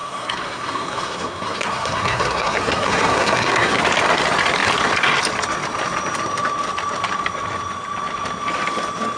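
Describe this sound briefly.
Motorized Lego trains running on plastic track.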